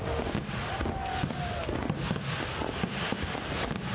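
Fireworks going off: a dense run of sharp cracks and pops, with a brief whistle about a second in.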